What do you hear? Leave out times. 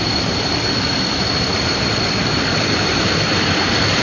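Steady rushing of flowing water, growing gradually louder, with a thin steady high-pitched whine over it.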